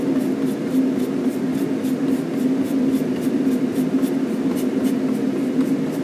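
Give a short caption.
Flat oil-paint brush stroking and dabbing on a linen panel.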